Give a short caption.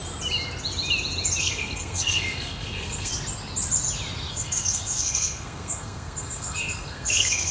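A chorus of many songbirds singing and calling at once, with short overlapping chirps and trills throughout, over a faint steady low rumble of background noise.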